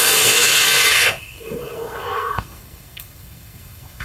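A drag on a VooPoo Drag vape: a steady hiss of air drawn through the atomiser for just over a second, then a softer exhale of the vapour lasting about a second.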